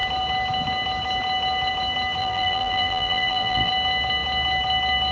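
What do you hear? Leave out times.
Dutch railway level-crossing warning bell ringing steadily: the crossing is closing for an approaching train. A low background rumble lies underneath.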